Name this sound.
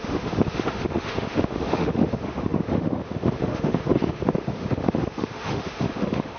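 wind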